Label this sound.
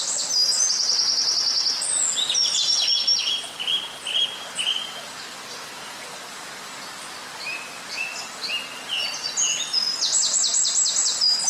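songbird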